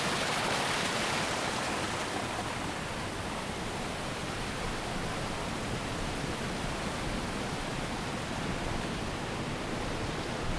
Gassen in Caviano, Tessin CH
Caviano, Tessin, Kastanienwälder, verwunschene Gassen, Brunnengeplätscher, Schritte, Nachsaisonatmosphäre
Caviano, Schweiz, 25 December 2010, 14:10